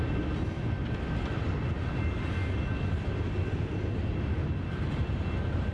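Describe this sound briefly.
Union Pacific freight cars rolling across a grade crossing, a loud steady rumble of wheels on the rails.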